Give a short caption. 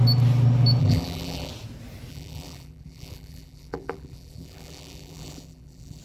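JeioTech ISF shaker incubator control panel beeping shortly a few times as its touchscreen is pressed.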